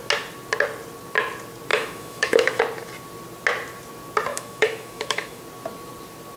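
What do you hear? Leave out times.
Wooden spoon knocking and scraping against the inside of a plastic blender jar as thick, chunky potato purée is pushed out.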